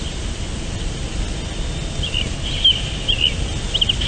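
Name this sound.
freight train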